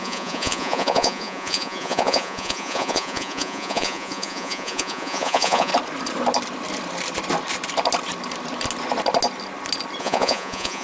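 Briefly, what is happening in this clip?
Metal hand tools clinking against a motorcycle's aluminium cylinder head, with the quick clicking of a ratchet wrench loosening the camshaft holder bolts.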